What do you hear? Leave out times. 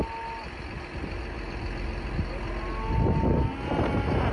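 A vehicle engine running.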